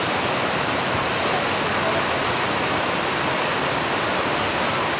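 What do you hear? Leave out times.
Heavy rain falling in a steady, even downpour, a dense hiss that holds without a break.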